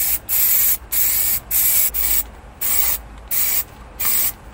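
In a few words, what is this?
spray can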